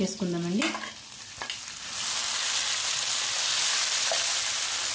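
Grated raw mango dropped into hot oil and tempering in a kadai, sizzling. The sizzle starts suddenly about one and a half seconds in, just after a single click, and then holds steady.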